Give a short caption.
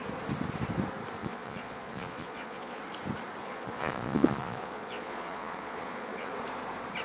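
Steady buzzing of a flying insect close to the microphone.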